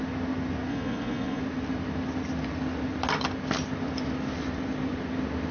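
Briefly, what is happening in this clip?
Steel watchmaker's tweezers set down on the bench.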